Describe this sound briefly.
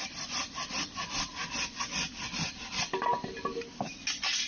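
Knocks and clacks of bamboo poles and split bamboo slats being handled and laid on a pole frame.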